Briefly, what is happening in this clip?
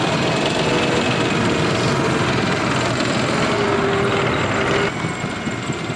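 M1A1 Abrams tank on the move: the whine of its AGT1500 gas turbine, rising and falling in pitch, over the dense clatter of its tracks on gravel.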